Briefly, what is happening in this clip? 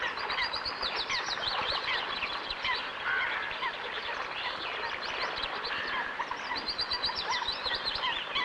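A busy chorus of waterbirds calling, with many short calls overlapping and goose-like calls among them.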